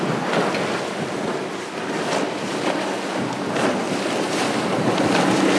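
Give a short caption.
Regulator center-console boat running at speed through choppy water on outboard power: a low engine hum under the rush of wake and spray, with sharp slaps of the hull on the chop and wind on the microphone.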